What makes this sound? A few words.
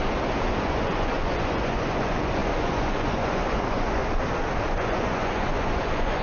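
ocean surf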